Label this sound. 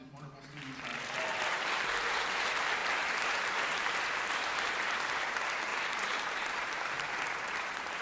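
audience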